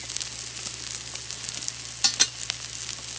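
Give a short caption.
Thin slices of meat sizzling on a hot perforated steel grill plate over a wood fire.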